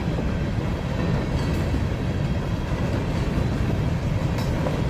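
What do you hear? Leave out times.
Norfolk Southern freight train of covered hopper cars rolling past at steady speed: a continuous rumble of steel wheels on rail, with the clickety-clack of wheels passing over rail joints.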